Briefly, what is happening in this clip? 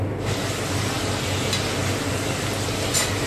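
Hot oil sizzling around potato strips deep-frying into French fries in a wok.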